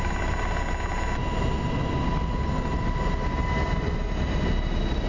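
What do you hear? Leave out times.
Sikorsky Seahawk helicopter's twin turboshaft engines and rotor running, loud and steady: high whining tones over a low rumble.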